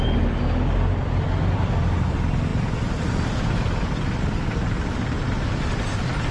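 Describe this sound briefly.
Steady engine and road noise from a vehicle being driven, a continuous low rumble.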